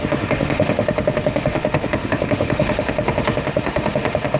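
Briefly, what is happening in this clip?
Engine-driven homemade circular saw running with a steady drone.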